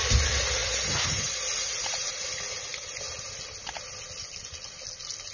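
Water pouring from a jug into an aluminium pressure cooker over potatoes: a steady splashing gush that grows slightly quieter as the pot fills.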